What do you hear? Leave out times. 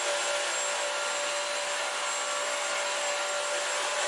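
Bissell CrossWave wet-dry vacuum running steadily while it cleans wet tile: an even motor noise with a steady hum and a high whine that hold unchanged.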